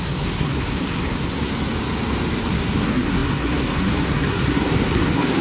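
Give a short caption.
New Holland combine harvester running steadily with a continuous engine and machinery drone.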